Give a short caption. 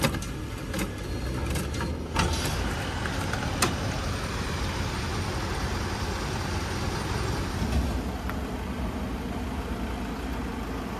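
Steady rumble of street traffic.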